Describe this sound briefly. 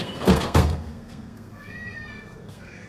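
DUEWAG B80D light-rail car running, with a few brief high steady squeals.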